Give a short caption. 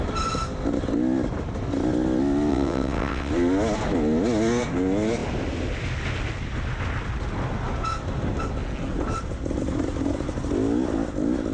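Dirt bike engine revving up and down again and again as it accelerates and shifts gears along a dirt track, over a steady low rumble.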